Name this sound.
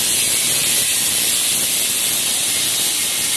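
angle grinder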